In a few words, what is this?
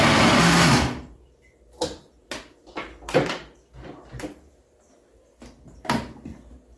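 blender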